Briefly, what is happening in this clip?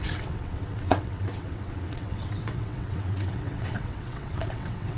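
Coconut milk being poured and squeezed from a carton into a simmering aluminium wok, with about five sharp clicks as the carton and spoon knock the metal, over a steady low hum.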